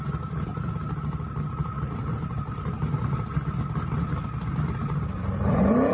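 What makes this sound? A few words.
boat engine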